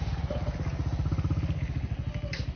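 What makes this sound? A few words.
engine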